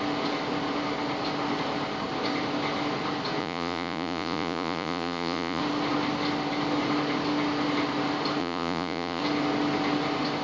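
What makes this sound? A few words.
microwave oven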